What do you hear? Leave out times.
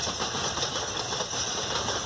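Freight train of covered hopper wagons rolling past on metre-gauge track: the steady, loud running noise of steel wheels on the rails.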